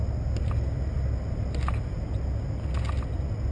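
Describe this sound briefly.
Low, steady rumble of wind on the camera's microphone, with a few faint clicks as hands handle a small fish and lure.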